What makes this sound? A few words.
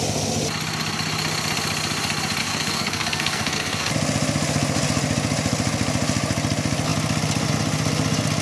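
threshing machine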